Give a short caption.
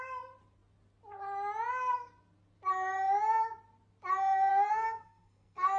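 A recorded cat meow played on a loop.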